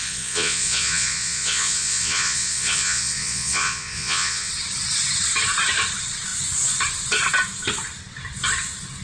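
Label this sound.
wok stir-frying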